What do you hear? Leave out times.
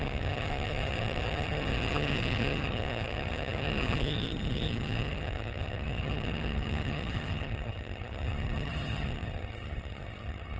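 Honda XRE 300 single-cylinder motorcycle engine running at a steady cruise on a dirt road, mixed with wind rushing past the handlebar-mounted microphone.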